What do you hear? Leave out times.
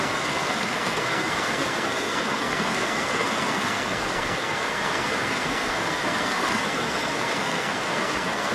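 Shallow river running over a rocky bed, giving a steady, even rush of water with no breaks.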